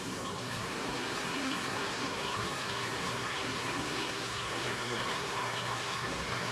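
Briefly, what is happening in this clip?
Kitchen faucet running steadily into the sink while large mushroom caps are rinsed under it.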